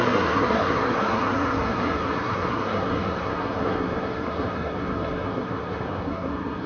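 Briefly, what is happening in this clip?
Montréal Métro Azur rubber-tyred train running off into the tunnel, its running noise and hum fading steadily.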